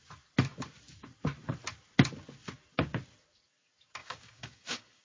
Boot Footsteps on wooden surface
Performed Foley recording for picture of a man who walks slowly in his old abandoned camping hut/house. There's walking, stopping and some foot scrapes as well. Might be useful!
Sennheiser 416 into UAD Solo 610 Tube preamp.
abandoned, boots, feet, floor, foot, footsteps, hollow, hut, man, old, scrape, slowly, surface, walk, walking, wood, wooden